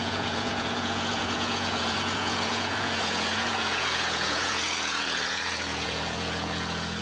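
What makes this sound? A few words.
truck engine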